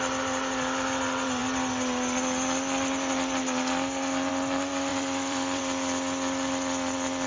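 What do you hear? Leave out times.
Mercedes OM606 straight-six diesel in a Land Rover Defender, held at high revs as the truck climbs through deep snow with its wheels spinning. The engine note stays high and steady.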